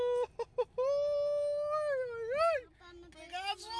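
A high-pitched voice drawing out long sung or exclaimed vowel notes: a held note, a few short blips, then a long note of about a second and a half that swoops up in pitch at its end, and a shorter rising note near the end.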